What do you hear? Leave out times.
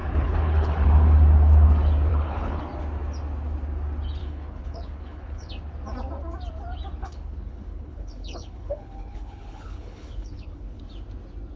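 Chickens clucking with small birds chirping, the chirps coming often and short.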